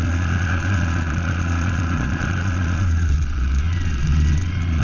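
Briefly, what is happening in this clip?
ATV engine running under throttle while the quad ploughs through deep floodwater.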